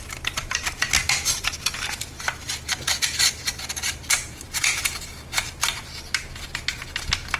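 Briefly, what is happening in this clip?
Parts of a dismantled Bosch PBS 75 belt sander being handled: many small metallic clicks and scrapes as the housing is turned over and shifted on a wooden bench.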